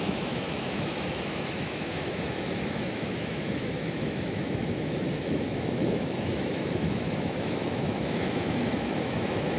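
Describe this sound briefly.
Steady rushing noise of wind and sea water aboard a fishing boat at sea, mostly low in pitch.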